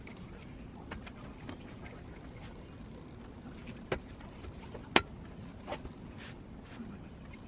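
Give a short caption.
Hand-work sounds at a longarm quilting frame: a few sharp clicks and taps.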